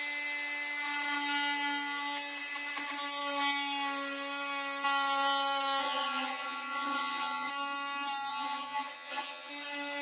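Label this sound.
jigsaw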